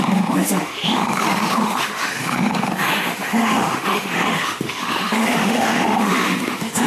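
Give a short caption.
Boxer–American Bulldog mix growling almost without pause, rising and falling in loudness, as she tugs at her toy. It is play growling during a tug-of-war, not real aggression.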